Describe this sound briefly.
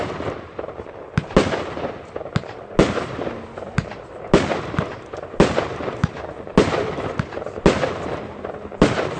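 XL compound fireworks cake (Blackboxx Pyro Spektakel Level 1) firing shot after shot.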